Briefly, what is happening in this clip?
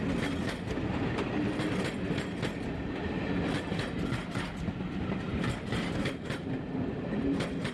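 Class 31 diesel locomotive, its English Electric V12 engine running under power, approaching and passing.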